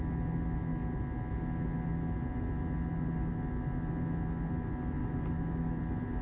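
Steady in-cabin drone of an Airbus A321-211's CFM56 turbofan in climb, heard near the wing: a low rushing noise with several constant humming tones held through.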